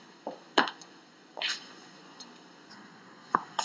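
A few scattered footsteps, with a short hiss about one and a half seconds in.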